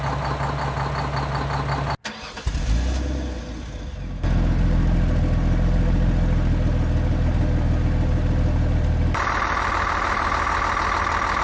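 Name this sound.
engine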